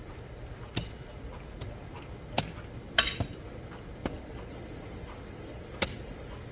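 The metal blade of a long-handled garden hoe chopping into hard, stony soil: sharp, clanking strikes at an uneven pace of about one a second, with a short pause midway.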